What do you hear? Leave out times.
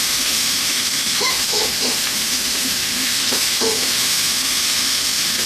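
Mixed vegetables sizzling in oil in a wok on maximum heat while being stirred and tossed with a spatula: a steady sizzle with a few light knocks of the spatula against the wok.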